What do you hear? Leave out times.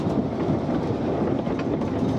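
Narrow-gauge mine railway train running on its track, a steady rumbling rattle with frequent sharp clicks and knocks from the wheels and cars.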